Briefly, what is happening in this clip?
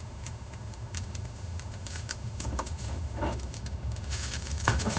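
Rice balls sizzling as they pan-fry in a nonstick pan, with light clicks and scrapes from a spatula turning them.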